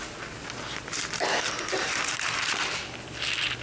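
Bible pages being turned and leafed through: papery rustling and swishes, in two stretches, about one and a half seconds in and again near the end.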